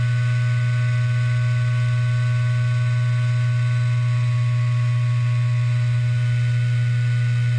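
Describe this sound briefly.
CNC router spindle running at a steady speed while its bit mills a quadcopter arm out of a flat sheet: a constant loud hum with several steady whining tones above it.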